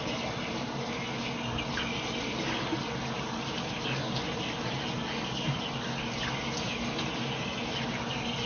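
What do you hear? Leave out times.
Tap water running steadily into a sink as a dried clay face mask is rinsed off, with a few small splashes.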